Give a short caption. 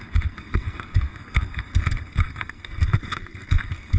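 Helmet-mounted action camera on a rider cantering a horse in a sand arena: regular low thuds of the horse's stride jolting the helmet, with wind rushing over the microphone.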